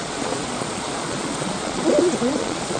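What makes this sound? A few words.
pigeon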